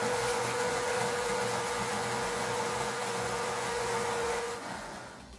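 De'Longhi electric coffee grinder running with the lid held down, grinding coffee beans: a steady high motor whine over a grinding rattle. It cuts off about four and a half seconds in and the motor spins down.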